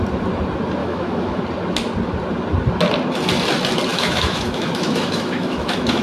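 Steady low background hum, with a single click about two seconds in and a stretch of light rustling and clicking handling noise over the second half.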